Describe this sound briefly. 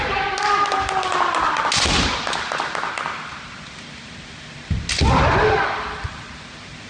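Kendo sparring: bamboo shinai clacking together in quick strings of sharp cracks, with loud drawn-out kiai shouts and stamping thuds on the wooden floor. It comes in three flurries.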